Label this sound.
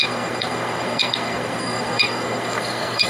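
Geiger counter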